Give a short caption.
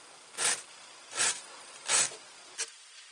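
Hand file scraping the tip of a dull twist drill bit to sharpen its cutting edge.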